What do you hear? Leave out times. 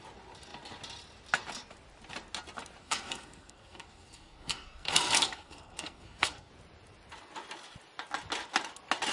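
Aluminium side rails being fitted onto the rim of an aluminium pop-up fire pit: a string of light metal clanks and clicks.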